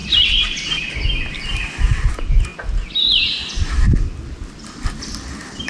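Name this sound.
bird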